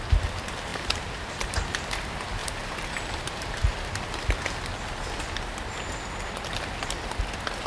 Walking Festival of Sound
13 October 2019
Abandoned playground, underneath play equipment, rain hitting metal.
13 October 2019, 15:10